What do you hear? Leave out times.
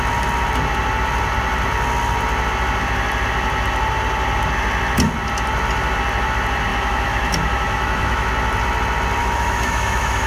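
Rollback tow truck's engine running steadily under load with a constant mechanical whine from the hydraulic winch drive, a few sharp clicks along the way.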